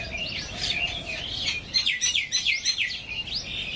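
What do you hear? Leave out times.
Small birds chirping busily.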